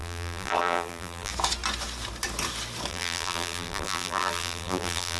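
Cubes of raw butternut squash being tossed by hand in a metal baking pan, giving many small irregular knocks and scrapes against the pan, after one sharp knock about half a second in.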